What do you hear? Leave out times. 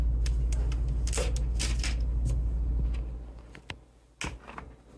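Electric kettle heating water.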